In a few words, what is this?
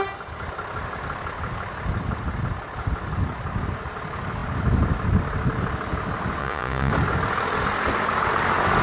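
diesel train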